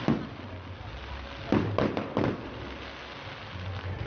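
Aerial firework shells bursting: one sharp bang just after the start, then a quick run of about four bangs near the middle, each with a short echoing tail.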